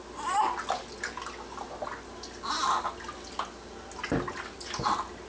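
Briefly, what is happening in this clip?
Water sloshing and splashing in a stainless steel kitchen sink as a newborn baby is washed.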